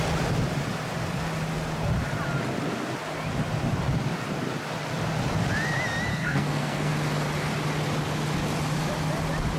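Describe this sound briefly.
Small waves breaking on a sandy beach, a steady wash of surf with wind buffeting the microphone and the faint chatter and cries of people on the beach. A low steady hum comes and goes underneath.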